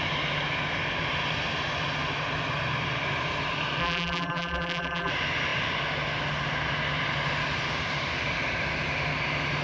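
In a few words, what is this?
jet engine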